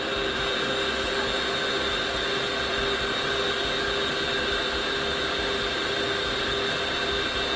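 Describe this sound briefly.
Electric stand mixer running steadily, its whisk beating warmed egg whites and sugar for glaze icing. The motor makes an even hum with a few held tones.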